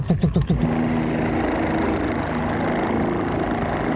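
Turbine helicopter running as it lifts off: a steady engine and rotor drone with a low, even hum. It starts about a second in, after a quick run of short rising chirps.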